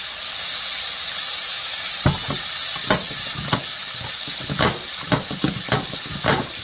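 Chicken livers deep-frying in hot oil in an enamelled cast-iron Dutch oven, with a steady hissing sizzle. From about two seconds in comes a run of about eight sharp clacks and knocks, louder than the sizzle.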